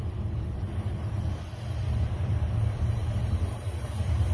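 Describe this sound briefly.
Union Pacific diesel locomotives approaching and passing at the head of a westbound intermodal train: a loud, steady low engine rumble.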